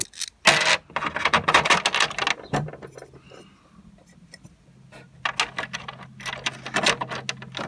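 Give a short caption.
Small stainless steel bolts, washers and nuts clinking and rattling as they are handled and fitted by hand through aluminium brackets on a fibreglass kayak hull.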